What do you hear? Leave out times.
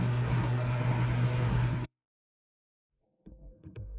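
Aircraft engines running on the ramp.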